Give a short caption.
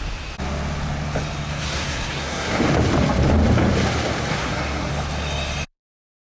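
Tracked excavator's diesel engine running.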